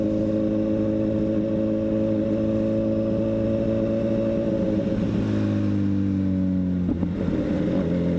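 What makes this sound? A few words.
motorcycle engine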